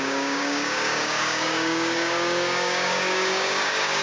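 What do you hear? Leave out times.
Supercharged V8 of a 10-speed automatic Camaro ZL1 making a full-throttle dyno pull. The revs climb steadily with a high whine rising along with them.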